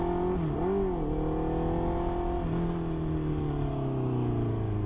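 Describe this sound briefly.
Honda CBR650R inline-four engine with a Mivv full-system exhaust, running while the bike is ridden.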